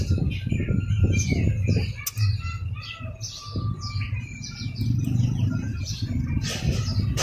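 Birds chirping repeatedly, many short quick calls, over a steady low hum, with a short burst of noise near the end.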